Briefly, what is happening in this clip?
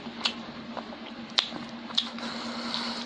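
Eating rice and curry with the bare hand from a steel plate: fingers squelch and knead the wet rice while the mouth chews wetly.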